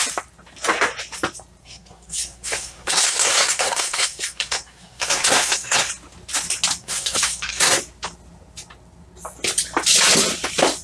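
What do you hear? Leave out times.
Hand wiping and scrubbing of a grow tent's reflective floor liner with a vinegar-and-water cleaner.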